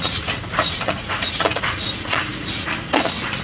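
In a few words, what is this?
forge tools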